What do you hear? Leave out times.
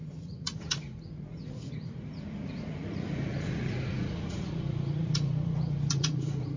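White-rumped shama moving about its wire cage: scattered sharp clicks and wing flutters.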